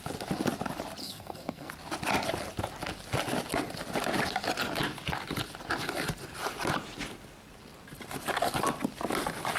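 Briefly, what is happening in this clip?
Cardboard box of a welding-wire spool being handled and opened in gloved hands: irregular crinkling and crackling of cardboard and packaging.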